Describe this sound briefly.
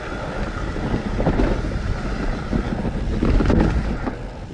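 Mountain bike descending a loose, slippery dirt trail covered in dead leaves: tyres rolling and scrabbling over the ground, wind on the microphone, and the bike rattling and knocking over bumps.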